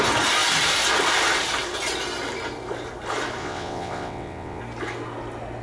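A sudden loud rushing, crashing noise that sets in about a third of half a second in and fades over the next few seconds, over a steady low hum: a noise passage in the piece's original dance score.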